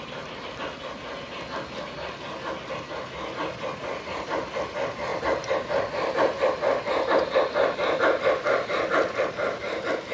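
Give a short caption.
O gauge model steam locomotive and its freight train running on three-rail track: the engine's sound system chuffs and hisses, and the cars' wheels roll and click over the rails.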